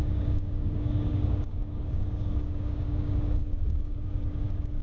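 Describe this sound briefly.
Steady running noise heard from inside a moving electric train: a low rumble of wheels on the track with a constant hum.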